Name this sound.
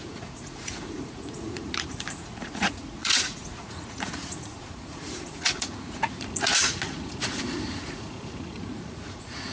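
rifle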